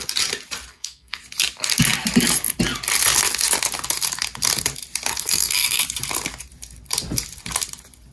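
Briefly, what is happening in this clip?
Foil-plastic wrapper of a Donruss football trading-card pack crinkling and being torn open by hand, in uneven bursts of crackle with quieter pauses between them.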